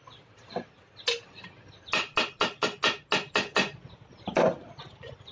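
Hand hammer striking a steel rubber-tapping knife blade on an anvil, ringing metal on metal. There is a single blow, then a quick run of about eight evenly spaced blows, then one more.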